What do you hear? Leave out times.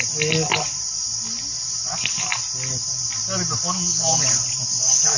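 A steady, high-pitched chorus of chirring insects.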